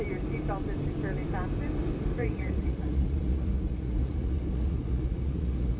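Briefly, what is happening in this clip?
Wind and rain noise.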